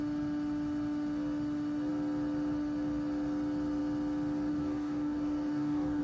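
Cooling fan of a Spektrum Avian 80 A ESC running: a steady hum on one pitch with fainter overtones, the motor itself stopped.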